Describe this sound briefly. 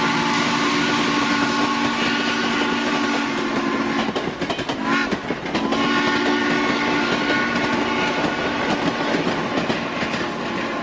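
Steam whistle of Reading & Northern 4-6-2 Pacific steam locomotive #425 sounding three long multi-tone blasts as the train passes close by; the first blast drops slightly in pitch as the engine goes past. Under the whistle runs the continuous noise of the train rolling by.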